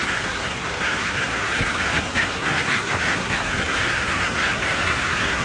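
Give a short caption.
Steady rushing wind noise of a car driving at road speed, an even hiss with no breaks or changes.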